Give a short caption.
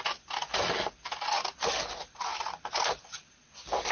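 A sheet of decorative paper rustling as it is handled, lifted and turned over by hand, with a few sharper crackles.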